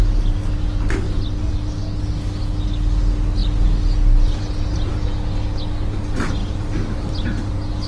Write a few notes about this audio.
migrant and local workers sorting garbage at one of the rare recycling sites. this one is located near a huge landfill in the north of Malta, a highly controversial project. Almost all waste of Malta goes here, but the disposal is not safe, according to EU assessment, poisonous fluids etc. are migrating into the ground, water and sea. (SD702, DPA4060)